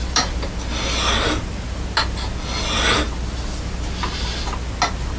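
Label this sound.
sharpening stone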